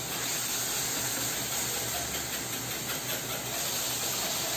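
A spoon rubbing egg yolk through a fine mesh sieve: a steady scratchy hiss with faint repeated scrapes.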